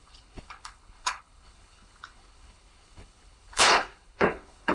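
A!CTION C96 Red9 cap-firing model gun: a few quiet clicks of handling, then, from a little over a second before the end, cap shots in quick succession about half a second apart, the third one softer.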